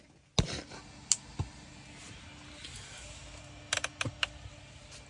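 Handling noise: scattered sharp clicks and knocks as hands bump the bunk cot's fabric and frame, a cluster of them near the end. A low steady hum runs underneath from about half a second in.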